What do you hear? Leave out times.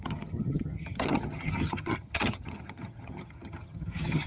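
Live Dungeness crabs moving in a plastic cooler, their shells and legs knocking and clicking against each other and the cooler walls at irregular moments, over a low rumble.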